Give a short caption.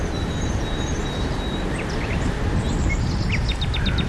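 Songbirds singing, with scattered chirps and several rapid trills, over the steady low rumble of a car driving.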